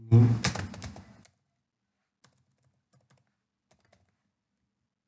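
Computer keyboard typing: a loud cluster of keystrokes with a brief voice sound at the start, then a few faint, scattered key taps.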